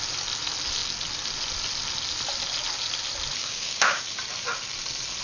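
Almaco jack fillets shallow-frying in peanut oil in a stainless steel pan, with a steady sizzle. About four seconds in there is a sharp knock as a metal spatula lifts a fillet from the pan.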